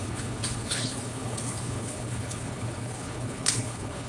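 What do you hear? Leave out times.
A cat moving about a coffee table with a crumpled scrap of trash: scattered light clicks and taps.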